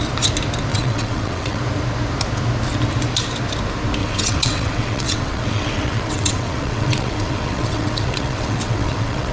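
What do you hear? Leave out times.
Irregular small metallic clicks and ticks of hand tools working the valve-clearance adjusters on the rocker arms of a Honda B18B1 engine, over a steady low hum.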